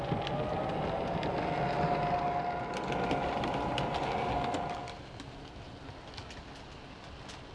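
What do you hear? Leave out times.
O-gauge model Denver and Rio Grande F3 diesel locomotives, run through MTH DCS sound, rumble and click over the rails as they come close and pass.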